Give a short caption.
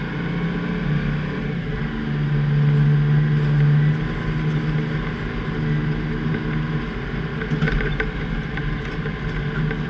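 Plow truck's Detroit diesel engine running under load.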